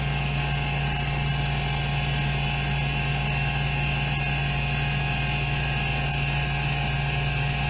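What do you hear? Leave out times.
Rodime RO252 10 MB hard drive spinning at 3600 rpm while its stepper-driven band actuator seeks track after track in a seek-time test, making a steady mechanical hum.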